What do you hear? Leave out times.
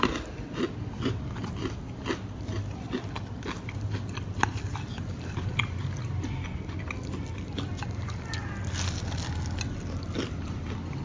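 Crispy, floss-coated fried chicken crunching and crackling as fingers tear it apart. There is a series of sharp crackles.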